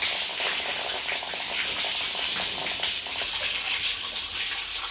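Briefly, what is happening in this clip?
A run of short, uneven swishes and splashes.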